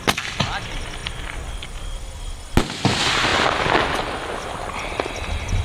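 Aerial firework shell bursting: a sharp bang a little under half a second in, then the loudest bang about two and a half seconds in as a red star burst opens. The burst is followed by a couple of seconds of crackling sparks.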